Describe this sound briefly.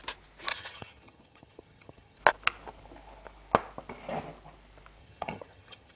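Camera handling noise: irregular sharp clicks and knocks with short rustles between them.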